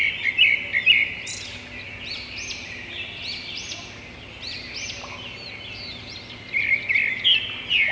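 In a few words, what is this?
bird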